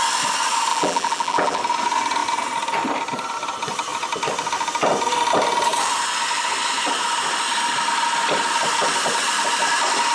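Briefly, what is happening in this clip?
Boatyard work noise during a slipway launch.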